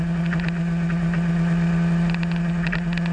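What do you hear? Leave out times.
VéloSolex moped's small single-cylinder two-stroke engine running at steady high revs, heard from the handlebars.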